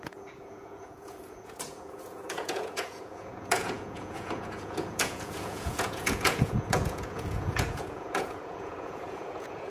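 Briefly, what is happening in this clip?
Sharp AH-AP9HHY split air conditioner indoor unit running: a steady hum with fan noise that grows louder.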